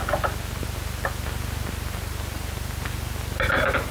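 Electric sewing machine running steadily, a faint rapid ticking of stitches, with a short cluster of louder clicks near the end.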